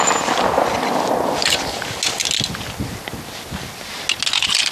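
The echo of a .45 ACP pistol shot dies away at the start, followed by three small clusters of sharp clicks and rattles, the loudest near the end, from the 1911 pistol being handled.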